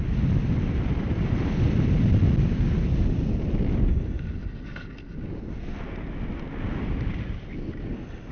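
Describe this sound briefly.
Wind rushing over the camera microphone in paragliding flight.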